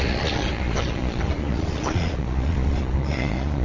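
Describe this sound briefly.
City street ambience heard while walking: a steady low rumble of traffic, with scattered light clicks.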